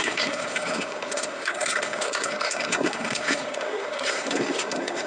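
Plastic visor of an Icon Airflite motorcycle helmet being worked by hand back onto the helmet. Plastic parts click and rattle in an irregular run of light clicks while the shield is pushed toward its mounts.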